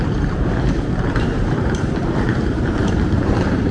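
City street ambience: a steady low rumble with a few faint scattered ticks.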